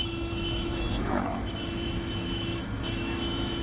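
A motor vehicle running steadily, with a constant low rumble and a steady hum.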